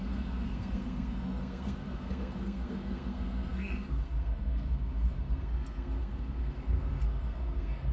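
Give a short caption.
A steady low rumble.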